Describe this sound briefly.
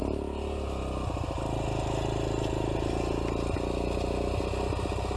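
Dirt bike engine revving up and down again and again as it works along a rutted dirt trail.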